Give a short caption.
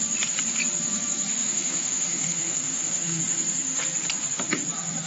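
Plastic clicks and taps of a Square-1 puzzle being turned by hand. A few sharp clicks stand out.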